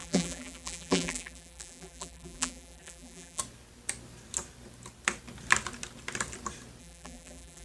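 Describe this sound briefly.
Jiggly slime being squeezed and poked by hand: faint, irregular little clicks over the steady hum of an electric fan.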